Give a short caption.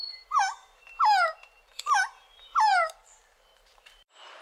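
Resplendent quetzal calling.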